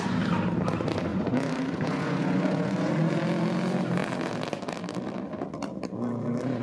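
A rally car's engine running hard as the car drives past on a tarmac stage. Its note dips briefly about five and a half seconds in, then picks up again.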